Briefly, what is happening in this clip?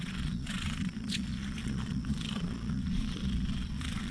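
A cat purring steadily as it is stroked, with soft rustles of a hand moving in its fur.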